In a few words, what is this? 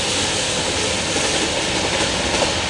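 freight train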